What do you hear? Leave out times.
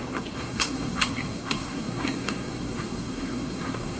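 Crunchy chewing of a piece of dairy-free chocolate bark with hazelnuts and crispy rice.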